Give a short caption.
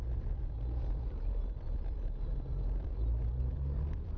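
Car engine and tyre noise heard from inside the cabin while driving on wet pavement.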